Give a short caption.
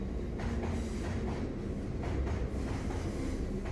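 Freight train wagons rolling past a station platform: a steady loud rumble with repeated clickety-clack of the wheels over the rail joints.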